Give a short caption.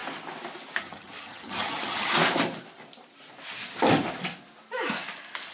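Cardboard shipping box being pulled up and off a boxed vacuum cleaner: cardboard scraping and rustling.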